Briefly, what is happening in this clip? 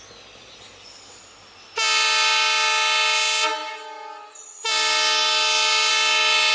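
Indian Railways WDP4D diesel locomotive's horn sounding in a series of loud blasts as the express approaches and runs through.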